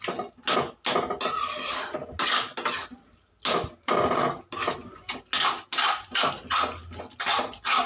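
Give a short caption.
Metal spatula scraping and clinking against a metal kadhai, stirring potatoes and spinach in quick repeated strokes with a few short pauses.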